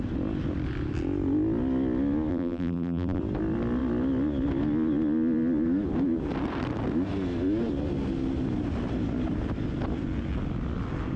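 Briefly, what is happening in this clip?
GasGas 250 motocross bike's engine, ridden hard around a dirt track. The revs rise and fall over and over with throttle and gear changes.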